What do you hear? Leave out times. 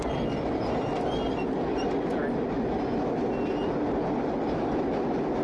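Vintage R1-9 subway cars running through a tunnel: a loud, steady rumble of wheels and traction motors on the rails, with faint brief squeals and a few clicks scattered through it.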